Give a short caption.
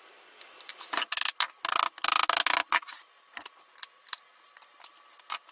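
Screwdriver clicking and scraping on rusted screws in a RIDGID shop vac's plastic motor housing, one screw with its head rusted away. Scattered clicks and knocks, with two longer bouts of scraping.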